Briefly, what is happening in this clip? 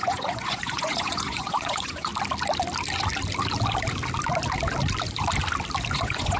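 Shallow, clear stream trickling and babbling over pebbles and rocks.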